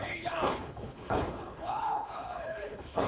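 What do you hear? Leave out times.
Wrestlers' bodies thudding and slamming onto the ring canvas several times.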